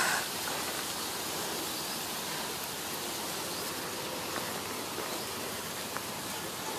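Steady outdoor background with insects buzzing, broken by a couple of faint clicks. A louder sound fades out in the first half second.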